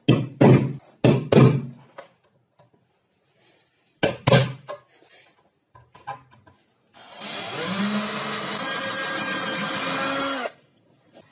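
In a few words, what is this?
drill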